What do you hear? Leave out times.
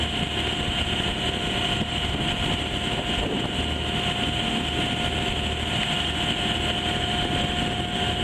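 Boat engine running steadily at cruising speed, with one constant whine over an even rush of engine and water noise.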